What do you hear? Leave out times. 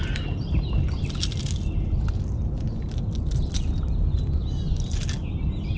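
Small birds chirping with short whistled calls over a steady low rumble, with scattered light clicks and rattles as the jerkbait's hooks are worked out of a largemouth bass's mouth.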